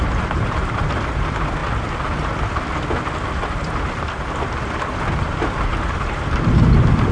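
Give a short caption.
Steady rain with gentle, low rolling thunder.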